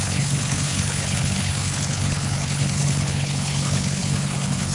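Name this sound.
vehicle engine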